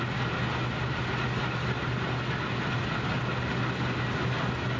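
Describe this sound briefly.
Claas Lexion 760TT combine harvester running under load while cutting wheat: a steady engine hum with the noise of the header and threshing machinery.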